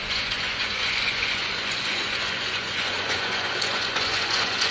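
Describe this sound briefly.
Battery-powered Tomy toy trains running on plastic track: a steady whirr from the small geared motor with a fast, fine clicking and rattling of wheels on the track, swelling and fading as the train comes and goes.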